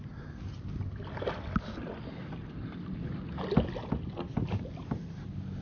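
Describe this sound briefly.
Water sloshing against a plastic kayak's hull, with scattered small knocks and clicks.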